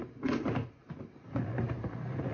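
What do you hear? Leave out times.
Hand-spun plastic salad spinner drying washed greens: a few sharp plastic clatters as the lid is handled.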